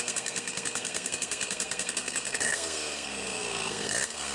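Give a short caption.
Warm two-stroke motorcycle engine with a Boban C33 exhaust, idling.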